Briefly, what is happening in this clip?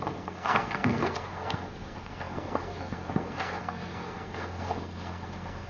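Gloved hand gripping and twisting a chrome basin tap's collar: fabric rubbing on the metal with scattered small clicks and knocks.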